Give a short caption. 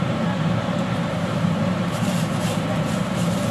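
Steady mechanical hum of kitchen appliances running. Over it come scattered light clicks and rustles as handfuls of dried noodles are dropped into a wok of water.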